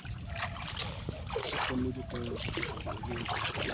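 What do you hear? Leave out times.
Rustling and scattered light clicks as a cast net is gathered up and handled, with faint voices in the background.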